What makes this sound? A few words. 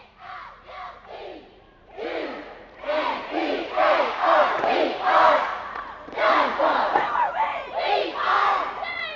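cheerleaders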